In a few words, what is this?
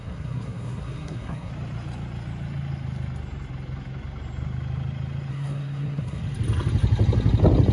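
tractor engine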